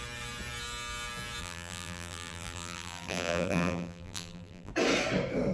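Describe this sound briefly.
Electric hair clippers running with a steady buzzing hum while cutting hair.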